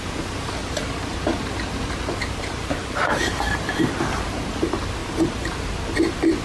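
Small carving knife whittling a basswood figure: soft scattered snicks of the blade paring the wood, one louder cut about three seconds in, then a run of quicker short cuts toward the end.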